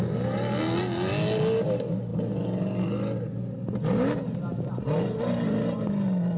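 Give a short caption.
Off-road buggy's engine running hard and revving as it powers up a dirt hill climb, with spectators' voices shouting over it.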